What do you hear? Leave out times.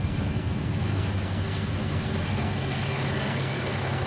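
Norfolk Southern diesel locomotives passing close by, their engines running loudly with a steady low drone and the clatter of wheels on the rails.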